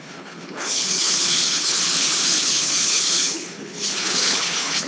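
Pistol-grip hose spray nozzle hissing as water jets onto halibut fillets: one burst of about three seconds, then a shorter one. A couple of sharp clicks near the end.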